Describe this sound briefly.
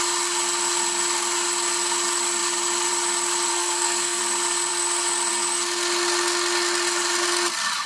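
Small metal lathe running while a steel sleeve is machined: a large drill bit boring through the 1045 steel, and a boring bar opening up the bore. The sound switches abruptly several times between the drilling, with a strong motor hum, and the boring-bar cut, which carries a steady high whine over the running lathe.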